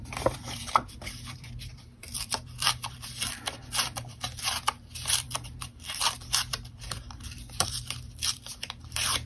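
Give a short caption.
Paper and cardstock being handled and pressed down on a cutting mat: faint rustling, light taps and short scrapes.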